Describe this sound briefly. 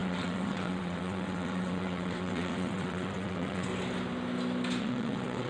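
Industrial zinc and aluminium grinding machine (pulverizer) running: a loud, steady mechanical drone with a low hum over dense noise and faint scattered ticks.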